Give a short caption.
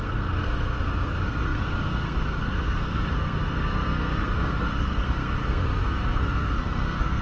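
2021 Indian Scout Bobber Twenty's V-twin engine running steadily at a slow cruise, mixed with wind and road noise.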